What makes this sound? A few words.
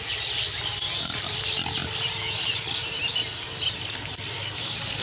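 pig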